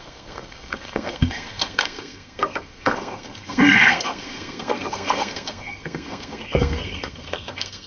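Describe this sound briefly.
Scattered clicks, knocks and scrapes of hand plumbing tools on PEX tubing: the tubing being cut and a manual expansion tool being worked to fit the shower lines.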